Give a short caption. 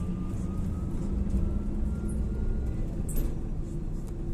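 LAZ E301D1 trolleybus in motion, heard from inside.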